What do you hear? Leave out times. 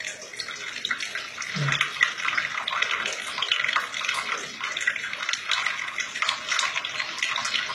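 Tap water running and splashing into a stainless steel sink and over cupped hands, a steady hiss with fine spattering.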